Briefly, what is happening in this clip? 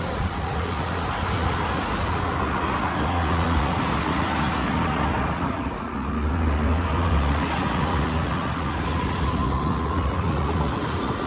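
Diesel engine of heavy earthmoving machinery running steadily under load.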